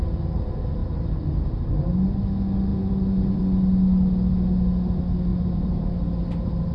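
Inside a Class 172 Turbostar diesel multiple unit on the move: the steady drone of its underfloor diesel engine and transmission over the rumble of the running gear. About one and a half seconds in, a humming note steps up a little in pitch and holds there.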